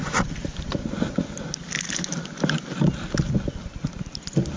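Irregular small clicks, taps and knocks from handling a baitcasting rod and reel while a small smallmouth bass is brought to the boat and lifted out by hand.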